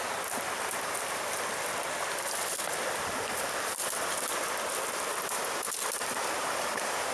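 Footsteps over loose shale and flat creek stones, with scattered sharp clicks of stone knocking on stone, over the steady rush of a shallow stream.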